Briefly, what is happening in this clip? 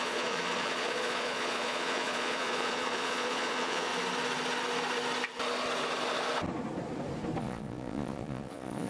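Roller-type root vegetable washing and peeling machine running with roots inside: a loud, steady mechanical drone with a constant hum under a dense hiss.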